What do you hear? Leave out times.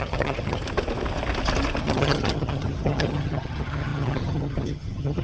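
Wind buffeting a helmet-mounted GoPro microphone as a mountain bike descends at speed, with the bike rattling and knocking over a rocky trail.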